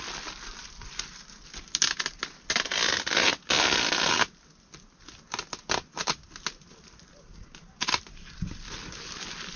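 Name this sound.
rustling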